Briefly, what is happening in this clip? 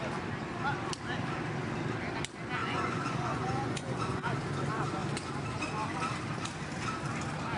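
Street ambience of steady traffic and motorbikes, with people's voices talking.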